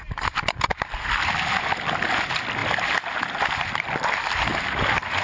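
A person plunging into a muddy pond with a handheld GoPro: a few sharp splashes in the first second, then steady, loud churning water around the camera as it goes under.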